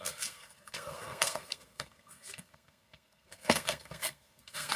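Hands rummaging on a cluttered workbench: short bursts of scraping and rustling of small parts and paper, with a quiet gap in the middle.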